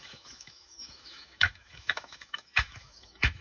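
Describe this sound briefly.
Hammer striking stone.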